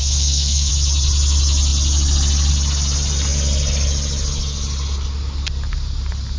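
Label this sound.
insects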